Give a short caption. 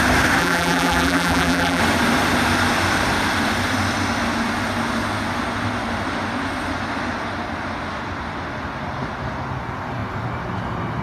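ScotRail Class 156 diesel multiple unit pulling away.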